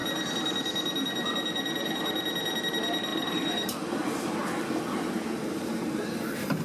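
Class 455 electric train's warning tone sounding steadily for about four seconds, then cutting off with a click; the train moves off, and a steady whine from its new AC traction equipment comes in past the halfway point, with a couple of sharp knocks near the end.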